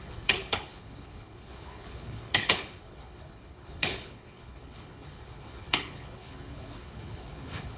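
Sharp taps and knocks as a hand works a rack of ribs on a metal baking sheet. There are six in all: two quick pairs, then two single knocks about two seconds apart.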